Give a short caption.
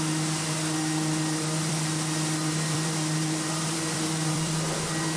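Electric sander grinding compressed charcoal off a painted wall while a hose-connected Festool dust extractor runs with it: a steady motor drone and suction hiss, wavering a little as the sander is pressed and moved across the wall.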